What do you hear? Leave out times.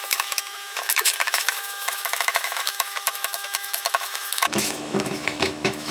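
Blade cutting through printed card stock along a steel ruler on a cutting mat.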